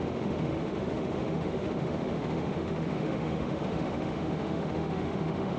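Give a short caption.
Helicopter in flight heard from inside the cabin: the engine and rotor make a steady, unchanging drone.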